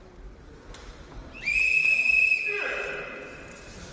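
A whistle blown once, a steady high tone about a second long starting about one and a half seconds in, signalling the fighters to stop and break apart. A voice calls out briefly as the tone fades.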